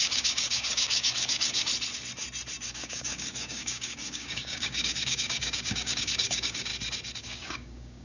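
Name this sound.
sandpaper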